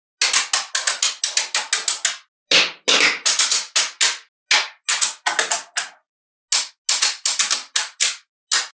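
Small metal magnetic balls clicking and snapping together as blocks of them are pressed onto a build, in quick runs of clicks separated by brief silent breaks.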